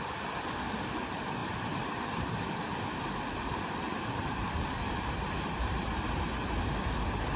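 Plaza fountain's water jets splashing into a stone basin, a steady rush of water, with a low rumble underneath that grows louder in the last couple of seconds.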